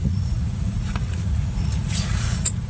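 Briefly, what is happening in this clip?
Sharp knocks and clinks of metal parts being handled beneath a car.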